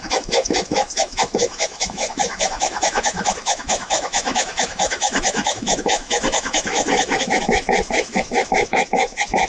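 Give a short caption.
Ballpoint pen hatching on paper.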